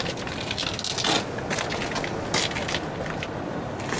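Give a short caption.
Scattered rustles, scrapes and light clicks of handling and movement in a car's leather-trimmed cabin.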